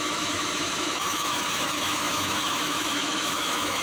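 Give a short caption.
Large vertical sawmill bandsaw running steadily as a sonokeling (Indian rosewood) log is pushed through it by hand.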